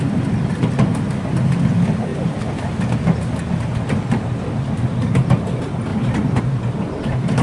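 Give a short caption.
7¼-inch gauge miniature railway train running along the track, heard from a carriage: a steady low rumble from the wheels with frequent short clicks and knocks from the rails.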